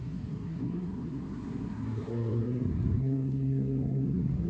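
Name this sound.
car engines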